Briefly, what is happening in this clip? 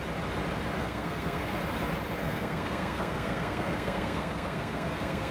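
Diesel locomotive engine idling with a steady drone.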